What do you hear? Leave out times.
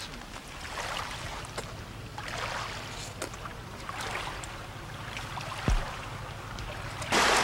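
Lakeshore ambience with small waves lapping at the water's edge.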